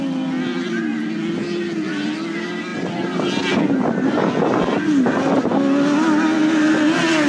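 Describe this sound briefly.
Dirt-track race car engines revving, their pitch rising and falling as the cars accelerate and lift off around the circuit, with several engines overlapping.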